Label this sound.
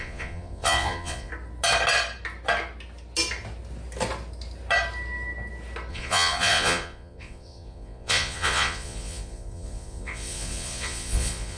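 kitchen sink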